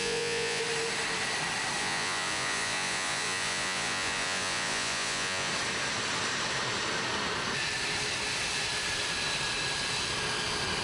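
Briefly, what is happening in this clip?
F-22A Raptor jet engines running at low power while the fighters taxi. The jet noise is loud and steady, with high turbine whines that drift slightly in pitch.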